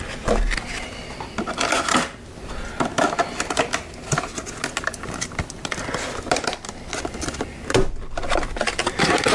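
Plastic blister packs and a charger being picked up, handled and set down on a table: irregular clicks, taps and crinkles, with a sharper knock about seven and a half seconds in.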